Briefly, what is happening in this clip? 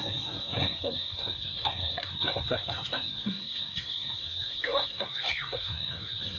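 Steady high-pitched shrilling of insects, with many scattered short clicks and wet lapping sounds from a calf drinking milk out of a plastic basin.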